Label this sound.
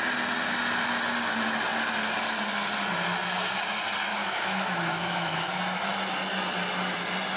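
tractor engine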